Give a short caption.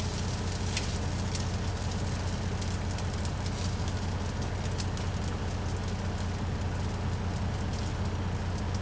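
Chorizo sizzling in a frying pan, a fine crackle with scattered pops, over a steady low hum.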